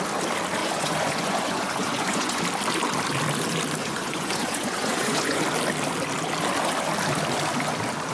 Pont en Royan la cascade blanche - leau
à 50 m de la cascade blanche l'eau poursuit son chemin au travers de branches et rochers qui tentent de lui faire obstacle
50 m from the white waterfall the water continues its way through branches and rocks that try to obstruct it